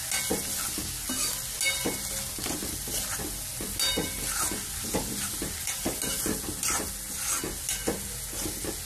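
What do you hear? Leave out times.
Steel spoon scraping and tapping against a kadai at irregular intervals as chopped vegetables are stirred and mixed in hot oil, over a steady sizzle.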